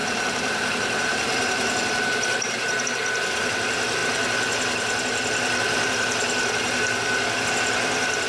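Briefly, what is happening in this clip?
PM-727M milling machine spindle running at 600 rpm while an end mill side-cuts the edge of a metal block, a steady whine with a constant high tone.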